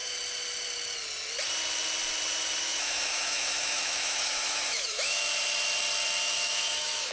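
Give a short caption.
Small handheld cordless drill boring a hole into a wooden rack.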